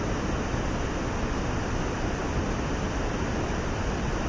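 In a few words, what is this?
pink noise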